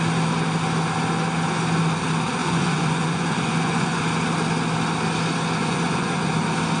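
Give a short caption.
John Deere T560 Hillmaster combine harvester running steadily as it cuts winter oats: a constant drone of engine and threshing gear with a strong, even low hum.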